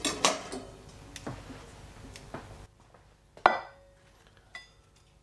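Stainless steel kettle clinking and rattling, its lid and handle knocking as it is lifted from the stovetop, in a quick run of sharp ringing clinks. Near three and a half seconds in, a metal mug is set down on a wooden bench with a single loud knock, and a faint tick follows a second later.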